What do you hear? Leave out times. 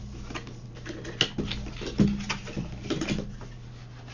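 Cardboard box of a Pop Vinyl figure being handled and opened by hand.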